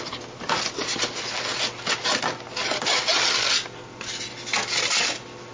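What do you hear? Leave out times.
Cardboard box and polystyrene foam packing being handled: irregular scraping and rubbing with a few light knocks as the box is opened and a foam sheet is pulled out.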